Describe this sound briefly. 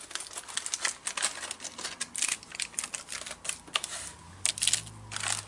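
Foil ration biscuit pack crinkling and crackling as it is handled and opened.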